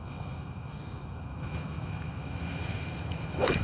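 A golf iron striking a ball off turf on a full swing: one sharp crack near the end, with a faint swish of the club just before it.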